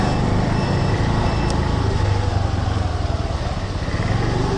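Honda Dio 110 cc scooter's single-cylinder engine running as it rides along, under a steady low rumble of wind and road noise on the microphone.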